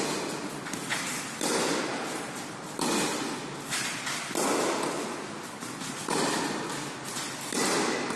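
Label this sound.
tennis racket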